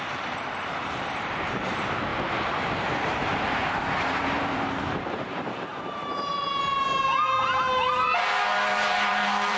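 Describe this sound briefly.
Fire apparatus sirens wailing, their pitch sweeping up and down, over truck engine and road noise.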